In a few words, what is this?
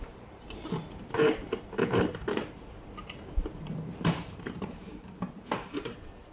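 food processor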